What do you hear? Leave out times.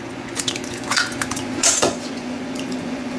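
Eggs being cracked into a bowl: a few sharp taps.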